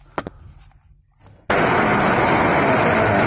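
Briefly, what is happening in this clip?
Corded hammer drill with a metal drill bit.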